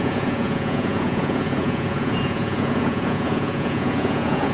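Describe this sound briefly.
Air spray gun hissing as it sprays silver chrome solution onto a steel wheel, over the steady hum of an air compressor.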